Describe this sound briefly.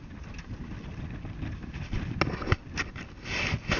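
Truck driving over a rough, rocky dirt track, heard from its open back: a low rumble with wind buffeting and repeated clattering knocks and rattles as it jolts.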